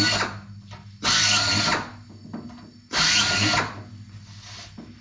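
Pneumatic air drill run in three short bursts on an aluminium wing spar, each burst winding down after the trigger is released.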